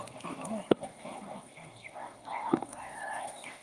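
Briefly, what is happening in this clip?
Two puppies making faint whimpers and yips as they play.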